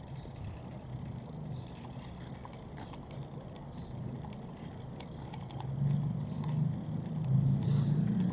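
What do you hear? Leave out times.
City street ambience.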